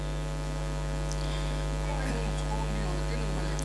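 Steady low electrical mains hum from the microphone and sound system, unchanging throughout.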